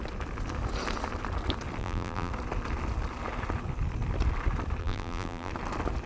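Wind buffeting the microphone and knobby mountain-bike tyres rolling fast over a dirt singletrack, with scattered small clicks and rattles from the bike and loose stones.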